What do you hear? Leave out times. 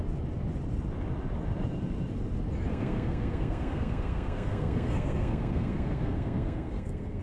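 Wind from the paraglider's airspeed buffeting the action-camera microphone: a loud, steady low rumble that swells a little now and then.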